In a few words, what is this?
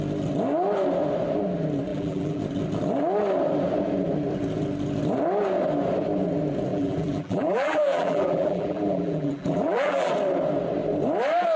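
car exhaust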